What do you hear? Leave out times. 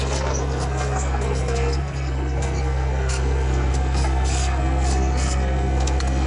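Crawler bulldozer's diesel engine running steadily under load, with clanking and squealing from its steel tracks.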